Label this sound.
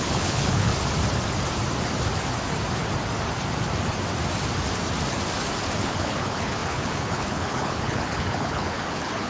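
wind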